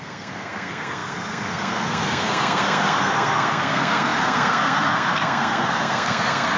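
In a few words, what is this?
traffic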